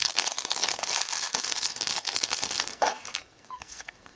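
A clear plastic wrapper on a pack of Yu-Gi-Oh token cards crinkling and tearing as it is pulled open by hand. The crackle stops about three seconds in, leaving light rustles and ticks of the cards being handled.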